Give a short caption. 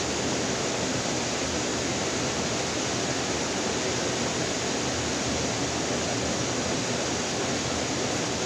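Steady rush of water from a waterfall and its rocky stream.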